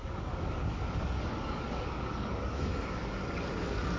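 Fire engine's diesel engine rumbling as the truck approaches along a city street, growing steadily louder. It runs without a siren, returning to quarters.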